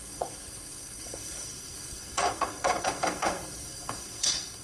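Minced garlic and chili flakes sizzling faintly in olive oil in a frying pan. About two and a half seconds in there is a quick run of sharp clicks and knocks, and one more sharp knock near the end.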